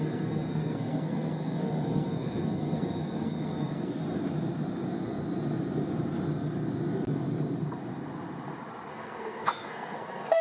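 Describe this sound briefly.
Siemens Desiro diesel railcar running.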